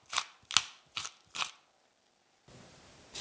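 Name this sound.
pepper mill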